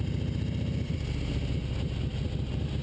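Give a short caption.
1969 Harley-Davidson XLCH Sportster's magneto-fired V-twin running as the bike is ridden.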